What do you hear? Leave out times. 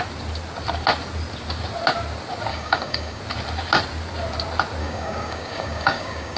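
Irregular light clicks and ticks, about a dozen sharp ones spread out with no rhythm, from hands working on an unpowered fan's wire splice and plastic motor housing.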